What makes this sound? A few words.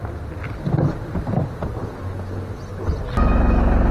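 car engine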